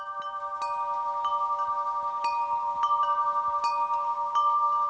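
Chimes ringing: clear metallic notes struck at irregular moments, about every half second, each ringing on so that several tones overlap.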